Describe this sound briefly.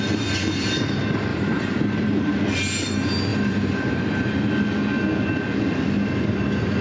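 Double-stack intermodal container well cars rolling past at speed, a steady rumble and clatter of wheels on rail. A thin steady high squeal runs over it.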